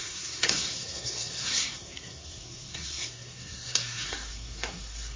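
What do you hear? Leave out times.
Vegetables (shredded cabbage, capsicum and tomato) sizzling in a metal pan while a spatula stirs and mixes them. Several sharper scrapes of the spatula against the pan stand out over the steady sizzle.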